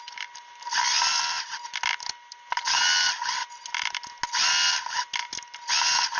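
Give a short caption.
Brother XL2600i electric sewing machine stitching in short runs, starting and stopping over and over as the seam is guided and turned at corners.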